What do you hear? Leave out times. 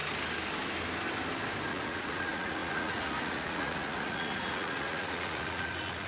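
Diesel engines of vintage and modern farm tractors running as they drive past one after another, some accelerating.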